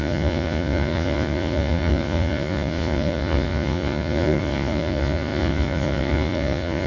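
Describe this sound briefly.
Electrolux LM13Q top-load washing machine draining: its drain pump hums steadily while water rushes and gurgles out of the tub.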